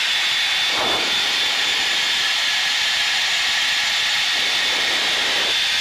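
Steady cockpit noise inside an F/A-18 in flight: an even, loud hiss of jet engines and airflow with a thin high whine running through it.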